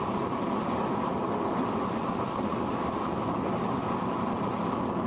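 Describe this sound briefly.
Steady rushing rumble of air streaming over an RC sailplane and its onboard camera in gliding flight, unchanging throughout.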